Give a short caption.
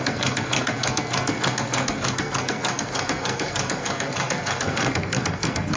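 Homemade knife-sharpening machine running: an electric gear motor cranks a carriage of coarse DMT diamond plates back and forth on drawer slides, with a fast, steady rhythmic clatter.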